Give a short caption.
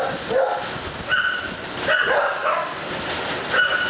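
Several kennelled shelter dogs barking at once, their barks overlapping almost without a break.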